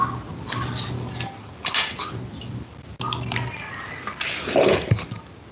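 Scattered light clicks and taps over a low steady hum, picked up through a video-call microphone, with a louder knock about four and a half seconds in.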